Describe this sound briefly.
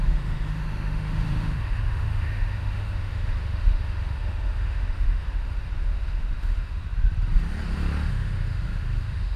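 Motorcycle engine running at low speed during slow riding, heard from the rider's position, with a couple of brief swells in level.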